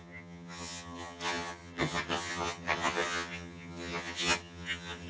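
A foil-lined freeze-dried meal pouch crinkling as it is handled and a metal spoon stirs and scrapes the rehydrated rice and beans inside, in irregular crackles that start about half a second in.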